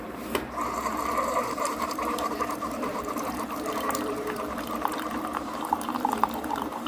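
Single-serve pod coffee brewer running its pump with a steady buzzing hum while brewing, with a click about half a second in. Coffee streams into a ceramic mug with a light trickle and crackle.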